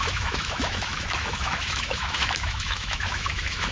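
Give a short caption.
A flock of sheep and a walker moving over wet, stony, muddy ground.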